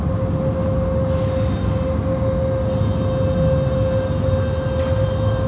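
Automatic car wash tunnel machinery running behind glass: a steady mechanical drone of brushes and water spray with a constant whine at one pitch.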